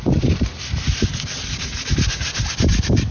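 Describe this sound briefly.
Paper towel wiped back and forth over a fibreglass boat hull's gel coat, a rubbing sound in uneven strokes, cleaning the chipped area with acetone before filling.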